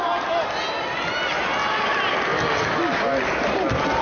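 Spectators and coaches shouting over one another, growing louder as one wrestler takes the other down to the mat. A short low thump near the end.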